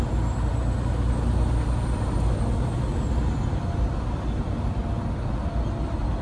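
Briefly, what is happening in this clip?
Peterbilt 389 semi truck's diesel engine running, a steady low drone.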